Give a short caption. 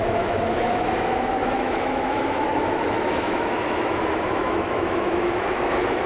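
Electric subway train pulling out of an underground station.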